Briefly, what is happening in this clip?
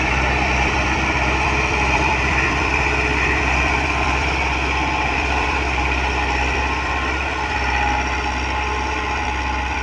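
Massey Ferguson 385 tractor's four-cylinder diesel engine running steadily under load as it pulls an eleven-tine cultivator through ploughed soil.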